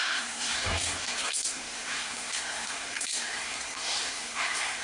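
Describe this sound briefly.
Bathwater splashing and dripping as a toddler plays with a plastic toy fish in the tub, with scattered small splashes, knocks and a couple of low thumps.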